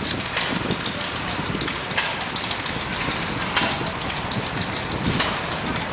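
Engines running steadily, with a sharp click about every second and a half.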